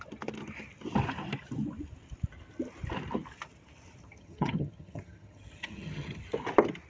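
Sea water slapping and sloshing against the hull of a small open fishing boat in irregular surges, with a few light knocks.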